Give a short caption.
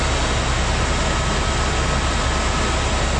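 Steady helicopter cabin noise in level flight: a deep, unbroken drone of rotor and engine with a thin steady whine over it, heard from inside the cabin.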